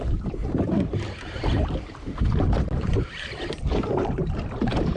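Wind buffeting the microphone aboard a small fishing boat, an uneven low rumble that swells and drops.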